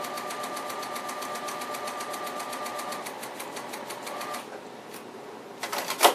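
Straight-stitch sewing machine sewing a seam through cotton quilt patches: a rapid, even run of stitches with a steady motor whine, stopping about four and a half seconds in. A few separate clicks follow near the end.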